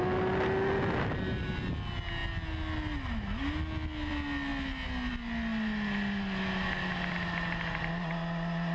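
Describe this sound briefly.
2008 Yamaha YZF-R6's 599 cc inline-four engine at speed, heard from the bike. The revs rise and fall with the throttle.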